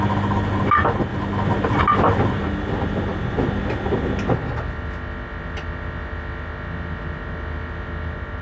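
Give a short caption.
Beko front-loading washing machines tumbling laundry on a delicate wash: the drum motor hums and whines while wet clothes slosh.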